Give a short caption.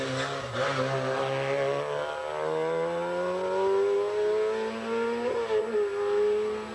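Group A hill-climb race car's engine accelerating hard out of a hairpin.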